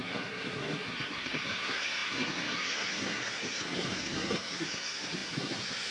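Boeing 757-200's turbofan engines at approach power as the airliner flies low past just before touchdown: a steady jet roar with a high whine in several tones that slowly falls in pitch as it goes by.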